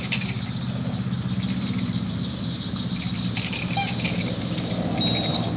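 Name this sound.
field ambience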